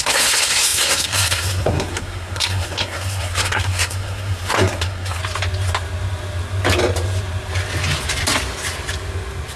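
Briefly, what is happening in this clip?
A metal candlestick is set down on a wooden table with a single knock.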